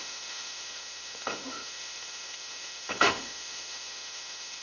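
Beaten eggs sizzling steadily in a hot pan while a spatula stirs them. The spatula clatters against the pan twice, once about one and a half seconds in and again, louder, about three seconds in.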